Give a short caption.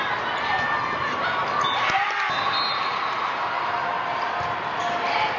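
Volleyballs being struck and bouncing during indoor rallies, sharp slaps over the steady chatter of a crowd in a large, echoing hall.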